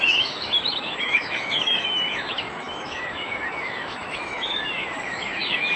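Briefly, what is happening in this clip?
Several birds singing at once.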